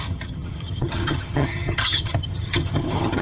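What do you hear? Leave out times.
Crinkling and clicking of a toy car's card-and-plastic blister pack being torn open by hand, in scattered short bursts over a low steady hum.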